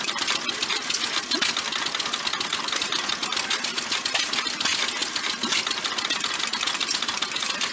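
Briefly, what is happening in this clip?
Antique hit-and-miss gas engines running, a steady dense rapid clatter with a few louder single knocks standing out now and then.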